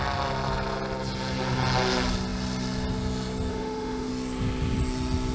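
SAB Goblin 380 electric RC helicopter in flight, its motor and rotor blades giving a steady pitched hum. A higher whine swells about one and a half seconds in, as it manoeuvres and passes.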